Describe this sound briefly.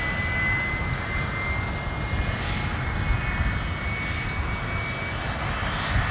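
Boeing 767-300ER's turbofan engines running on the ground with a steady deep rumble.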